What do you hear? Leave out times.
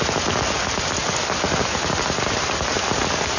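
Heavy rain falling on tent fabric and forest foliage: a steady hiss with many separate drop hits.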